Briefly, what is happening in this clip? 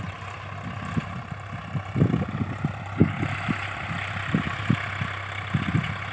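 Tractor engine running steadily while ploughing.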